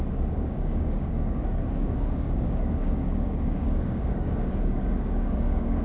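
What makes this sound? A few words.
diesel locomotive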